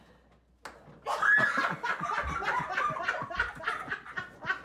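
A single sharp smack, then people laughing hard and continuously, with high shrieks of laughter at the start.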